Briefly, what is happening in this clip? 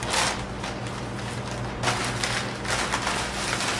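Paper rustling and crinkling in short bursts as a panino is wrapped by hand, over a steady low hum.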